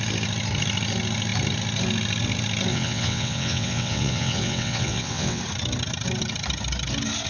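Engine of a rice-hauling field vehicle running steadily close by.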